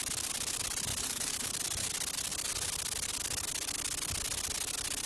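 Car driving, picked up inside the cabin by a dash cam microphone: a loud, steady hiss of road noise with an uneven low rumble underneath.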